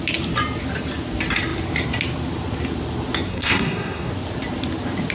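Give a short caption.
Scattered small metallic clicks and clinks of bolts, sprocket and spokes knocking together as the bolts are worked one at a time through a rear sprocket adapter on a bicycle hub.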